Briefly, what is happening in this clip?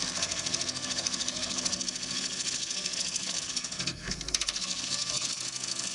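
Gouge cutting a spinning bowl blank of wet cherry wood on a wood lathe: a steady scraping hiss of the cut while rough-turning, broken by several short pauses as the tool comes off the wood.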